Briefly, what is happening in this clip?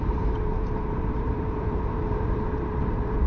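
Inside the cabin of a Boeing 737 MAX 9 taxiing: a steady low rumble from the rolling airliner, with a steady hum from its CFM LEAP-1B engines at taxi power.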